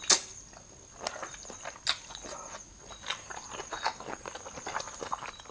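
Close-miked chewing and lip smacks of someone eating squid and papaya salad: irregular wet clicks and smacks, the sharpest about a third of a second in.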